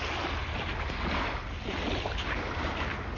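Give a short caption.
Small waves washing onto a sandy beach.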